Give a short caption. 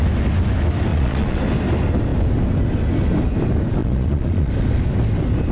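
Double-stack intermodal freight train passing at close range: a steady, loud rumble and clatter of steel wheels on the rails, with high-pitched wheel squeal coming and going.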